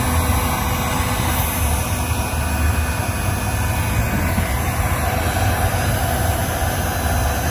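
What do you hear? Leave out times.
Electric heat gun running steadily, its fan blowing with a faint steady hum, aimed at a muffler repair wrap to heat the patch.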